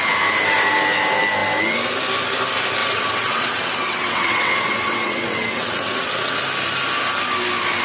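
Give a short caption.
Electrolux Lux Auto G cylinder vacuum cleaner running with its electric power head, pushed back and forth over a carpet. It makes a steady motor whine whose pitch wavers and dips with each stroke.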